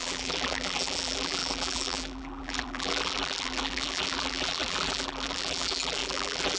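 A hand rummaging through a clear plastic bag of freshly plated metal nuts and bolts: the plastic crinkles while the small parts clink and rattle together, with a brief lull about two seconds in.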